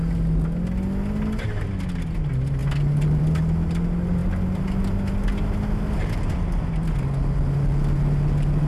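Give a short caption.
Mitsubishi Starion's turbocharged four-cylinder engine heard from inside the cabin, pulling hard up through the gears.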